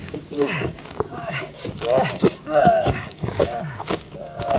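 Indistinct voices of a group of people calling out and chattering, with no clear words, mixed with a few scattered sharp clicks.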